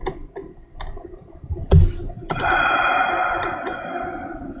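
Computer keyboard keys clicking softly a few times, then one sharper key strike about two seconds in. A faint hiss follows for about two seconds.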